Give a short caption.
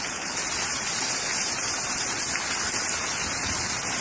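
Steady rainfall: an even, unbroken hiss of rain with no separate drops or other sounds standing out.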